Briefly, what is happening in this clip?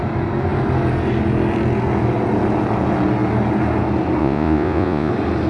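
Several dirt-track stock cars racing, their engines droning together and growing gradually louder as the pack comes round the turn toward the camera.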